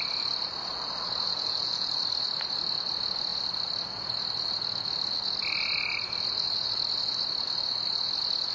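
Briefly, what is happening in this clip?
Frog chorus: a steady high-pitched trill throughout.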